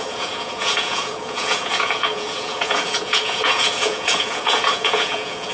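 Paper packets and a thin plastic bag rustling and crinkling as they are handled, pulled out of a cloth pouch and unfolded, with irregular sharp crackles that come thicker in the second half.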